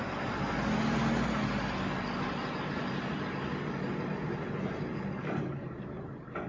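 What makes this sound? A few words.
pickup truck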